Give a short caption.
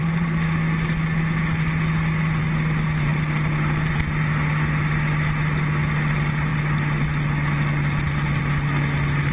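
Motorcycle engine running at a steady cruise.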